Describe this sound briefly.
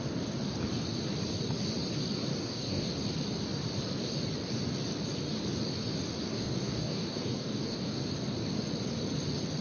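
Steady insect chirring over a constant low outdoor background noise.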